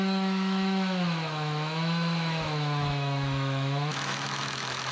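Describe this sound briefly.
Small chainsaw running at high speed while cutting a rough-sawn board. Its steady whine sags in pitch and recovers several times as the cut loads the chain.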